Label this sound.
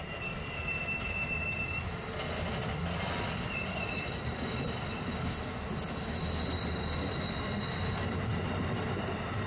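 train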